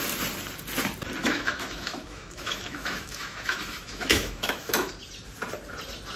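Plastic packaging rustling and crinkling as a new plastic baby walker is unwrapped and handled, with light clicks and knocks from its plastic parts; the sharpest knock comes about four seconds in.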